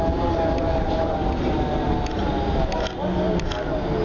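Cabin noise of a Flyer trolleybus under way: a steady low rumble with occasional short clicks and rattles.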